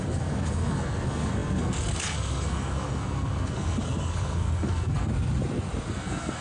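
Steady low rumble of street traffic, with a brief hiss about two seconds in.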